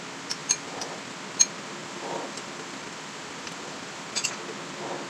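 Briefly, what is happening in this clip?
A metal spoon clinking against a ceramic bowl while eating: about eight short, light clinks at uneven intervals over a faint steady hiss.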